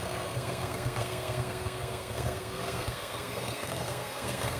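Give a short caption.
Electric hand mixer running steadily, its beaters whisking thin cake batter in a glass bowl.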